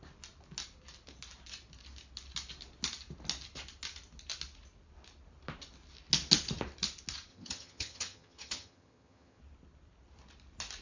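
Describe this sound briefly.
Dog's claws clicking and tapping on a hardwood floor as it moves about, in three runs of quick clicks with short pauses between.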